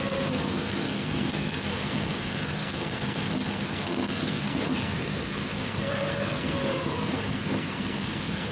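Eggplant pieces sizzling and bubbling in a thin layer of chilli paste and water in a nonstick wok, cooked without oil, a steady hiss as the liquid boils down. A faint tap or two of the plastic spatula turning the pieces about halfway through.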